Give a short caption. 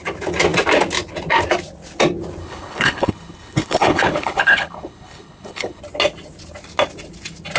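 Irregular metallic clinks, scrapes and knocks as the brake shoes and their return springs are levered off a Land Rover Series 3 front drum-brake backplate.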